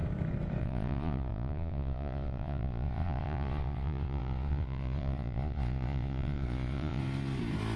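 Sport quad (ATV) engine running hard as it carves across loose dune sand; the engine pitch dips and climbs again near the end as it passes close.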